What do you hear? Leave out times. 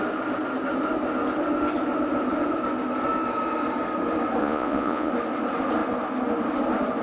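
Electric tram running along its track, heard from on board: a steady whine from the traction motors and gears over the rumble of the wheels on the rails.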